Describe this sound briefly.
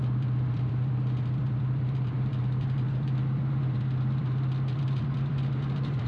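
1982 Chevy C10 pickup's engine running as it drives, heard inside the cab with road noise: a steady low drone.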